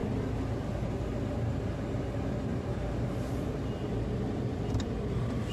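Car engine running with a steady low rumble, heard from inside the cabin, with one sharp click about four and a half seconds in.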